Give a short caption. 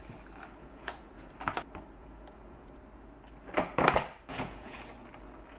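Clear plastic clamshell fruit packs being handled and lifted out of an insulated delivery bag: a few short clicks and crinkles.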